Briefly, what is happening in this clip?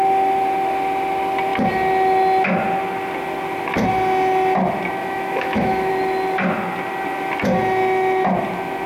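Hwacheon Hi-Tech 200A CNC lathe running.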